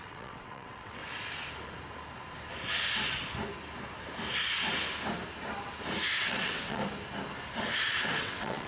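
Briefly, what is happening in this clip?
0-6-0 steam locomotive working slowly.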